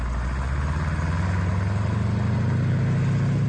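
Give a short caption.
Sexton self-propelled gun's Continental R-975 radial engine running as the tracked vehicle drives off.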